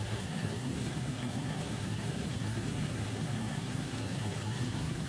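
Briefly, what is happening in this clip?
Suzuki GS650G Katana's air-cooled inline-four engine idling steadily.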